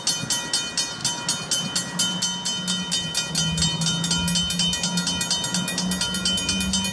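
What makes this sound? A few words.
crossing bell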